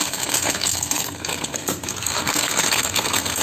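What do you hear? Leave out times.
Plastic instant-noodle packet crinkling and crackling continuously as it is squeezed and handled.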